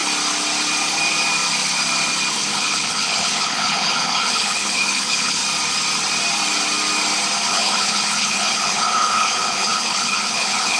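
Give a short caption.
Lägler Hummel drum floor sander running steadily as it sands a red oak floor: a continuous machine hum with the hiss of abrasive on wood.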